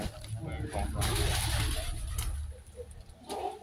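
Pigeons cooing in a few short, low calls over a steady low rumble.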